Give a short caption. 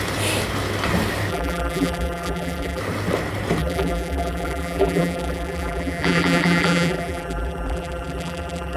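Cooking utensil knocking against a pot of simmering curry.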